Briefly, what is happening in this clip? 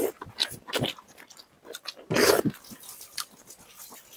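Two people eating chicken curry and rice by hand.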